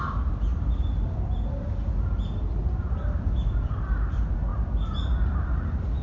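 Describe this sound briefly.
A bird calling in short runs of four or five calls.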